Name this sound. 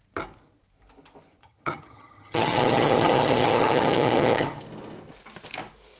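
power drill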